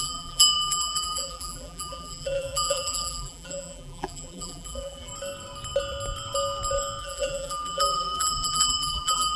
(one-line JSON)
{"title": "Montargil, Ponte de Sor Municipality, Portugal - goat bells", "date": "2012-02-14 08:39:00", "description": "Goats on a field, bells ringing, Foros dos Mocho, Montargil, stereo, church-audio binaurals clipped on fence, zoom h4n", "latitude": "39.07", "longitude": "-8.13", "altitude": "120", "timezone": "Europe/Lisbon"}